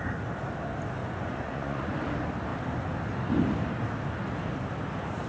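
Steady low outdoor rumble, with a faint thin whine near the start from the HOR Siro-Drone siren's rotor still coasting down after the test, and a short low thump a little past halfway.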